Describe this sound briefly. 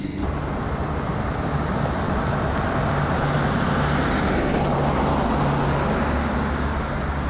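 A car driving past on a street.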